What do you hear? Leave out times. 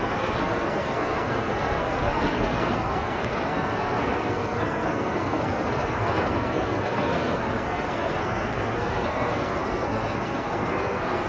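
Steady rush of river water pouring over a weir into the pool below, an even noise without let-up.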